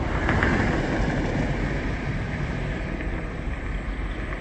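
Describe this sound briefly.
Jet airliner taking off, its engines heard from afar as a steady rumble.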